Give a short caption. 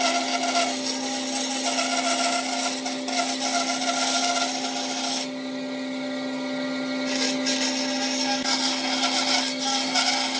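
Band saw running with a steady hum, its blade cutting curves through pine boards fed by hand.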